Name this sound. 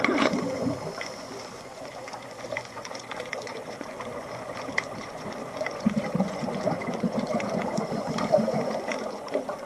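scuba bubbles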